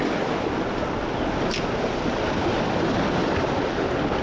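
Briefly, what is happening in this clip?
Small sea waves washing and splashing over shoreline rocks, with wind buffeting the microphone.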